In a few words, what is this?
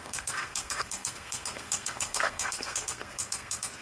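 ratchet wrench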